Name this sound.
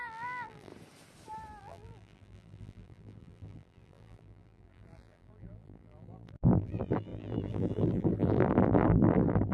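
child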